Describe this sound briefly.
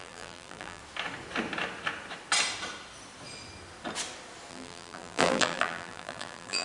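Irregular metallic clicks, knocks and short sliding scrapes from a hand-operated HDPE butt fusion machine being handled, its clamps, guide rods and lever moved by hand.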